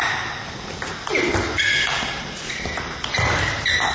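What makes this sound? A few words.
table tennis ball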